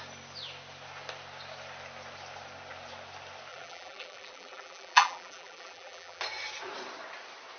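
Pot of potato chunks boiling with a soft steady hiss. About five seconds in a metal ladle strikes the pot with one sharp clink, followed a second later by a briefer clatter as the potatoes are scooped out.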